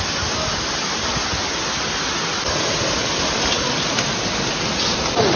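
Steady, even rushing of falling water from a waterfall. It becomes a little louder after a cut near the end.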